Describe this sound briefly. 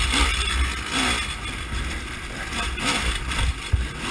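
Dirt bike engine revving up and down through the gears under racing load, with three louder bursts of throttle.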